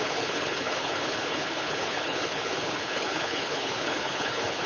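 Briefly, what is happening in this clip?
Steady, even hiss of an air traffic control radio recording, with no transmission on the frequency.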